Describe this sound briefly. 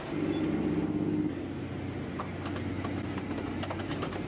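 Gas pump keypad beeping as its buttons are pressed.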